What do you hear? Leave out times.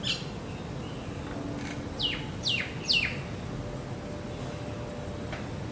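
A few short, high bird chirps over a steady hiss.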